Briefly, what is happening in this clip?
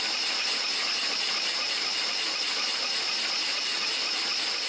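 LEGO vacuum engine with twin double-acting cylinders, driven by vacuum-cleaner suction, running at full speed of about 360 rpm: a steady rushing hiss of drawn air with a fast, even rattle of the plastic mechanism.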